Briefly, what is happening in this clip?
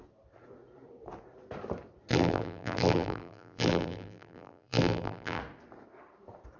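Paintball marker shots.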